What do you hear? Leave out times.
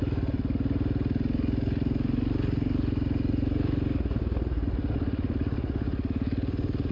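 Yamaha Raptor 700R ATV's single-cylinder four-stroke engine running under load while riding a sand trail, its pitch dipping and rising a few times as the throttle is worked.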